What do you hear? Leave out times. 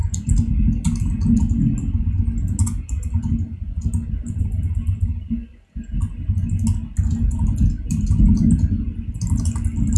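Fast typing on a computer keyboard, a rapid stream of key clicks and thuds, broken by a few brief pauses.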